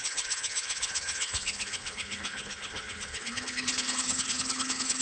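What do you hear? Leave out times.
Electric motor and gearing of an American Flyer model steam locomotive running on the bench: a steady buzzing whine over fast, even rattling ticks.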